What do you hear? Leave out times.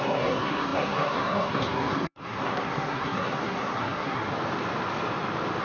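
Fire engine running at the scene.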